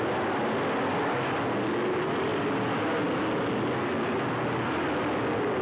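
Dirt late model race cars' V8 engines running together on the track, a steady loud drone whose pitch wavers up and down as the cars circle.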